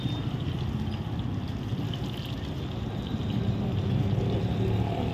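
Chicken cutlets deep-frying in a wok of hot oil: a steady sizzle and bubble, with a low rumble underneath.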